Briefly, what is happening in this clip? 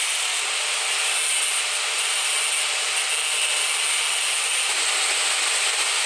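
Angle grinder's abrasive disc grinding a small steel part held in a bench vise.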